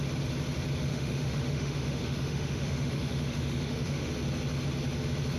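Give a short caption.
Pulling tractor's engine running steadily while hooked to the sled, smoke pouring from its stack.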